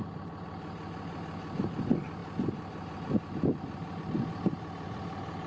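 Vehicle engine running steadily, with irregular gusts of wind buffeting the microphone. The sound cuts in abruptly just after the start.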